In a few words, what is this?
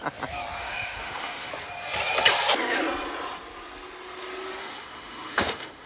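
RC car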